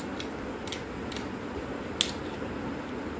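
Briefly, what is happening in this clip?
Scattered small plastic clicks and snaps, six or so, as an old camera's plastic body and circuit board are handled and pried apart.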